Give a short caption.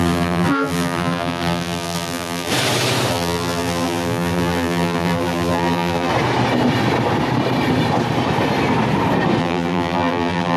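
EMD WDP4D diesel-electric locomotive's 16-cylinder two-stroke engine running as it approaches slowly, growing louder.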